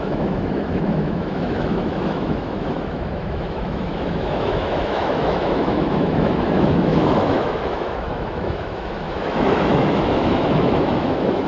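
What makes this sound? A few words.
ocean waves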